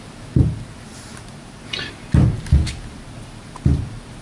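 Handling noise as a small metal avionics display unit is turned over in the hands: five soft, short thumps and knocks, two close together about halfway through, with a few faint clicks.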